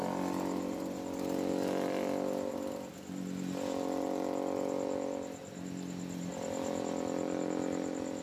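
A nearby motor vehicle engine running and revving in repeated swells, dipping about every two and a half seconds.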